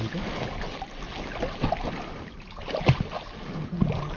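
Water sloshing and splashing as a person wades through knee- to waist-deep mangrove swamp water, with a sharper splash about three seconds in.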